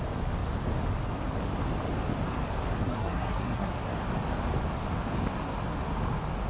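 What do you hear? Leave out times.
Vehicle driving along a road, with wind buffeting the microphone over a low rumble.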